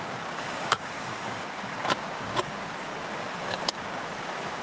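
Steady rush of a nearby mountain stream, with four sharp clinks of metal camp cookware being handled and nested, about one, two, two and a half and four seconds in.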